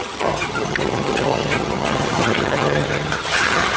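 1997 KONE Monospace machine-room-less traction elevator operating, heard from inside the car: a steady low mechanical rumble with a few sharp clicks, and a brief louder rush of noise near the end.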